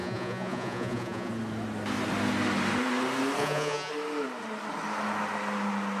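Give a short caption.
McLaren 675LT Spider's twin-turbocharged V8 exhaust running at low revs as the car pulls away slowly.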